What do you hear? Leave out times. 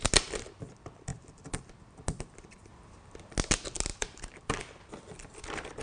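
Pink anti-static plastic bag crinkling and crackling as it is unfolded and pulled off a router.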